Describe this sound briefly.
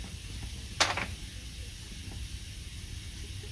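Motor oil being poured from a bottle into the engine's oil fill.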